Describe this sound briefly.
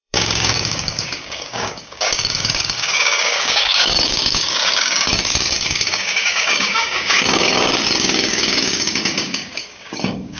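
Corded electric demolition hammer chiselling into a concrete floor, running in several bursts with short stops between them.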